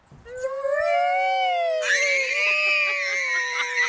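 Two people's long, held cries while riding down a slide, starting about half a second in: two voices, one slowly gliding down in pitch and the other rising and then falling, growing brighter and louder from about two seconds in.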